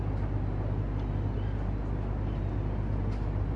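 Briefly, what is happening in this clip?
Steady rush of water pouring over a river weir, with a few faint short bird calls over it.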